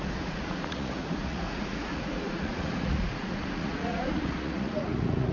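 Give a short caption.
A motor vehicle passing close by.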